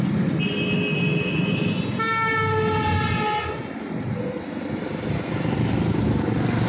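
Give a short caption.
Horns blowing over a steady rumble of traffic.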